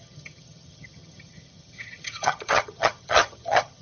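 A new diaphragm being screwed by hand onto a diaphragm valve's stainless-steel actuator. After about two seconds of quiet comes a run of short clicking scrapes, about three a second, as it is turned on the thread.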